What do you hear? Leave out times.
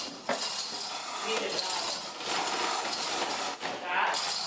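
Chain hoist rattling and clinking steadily as its hand chain is pulled hand over hand, with a few sharp knocks.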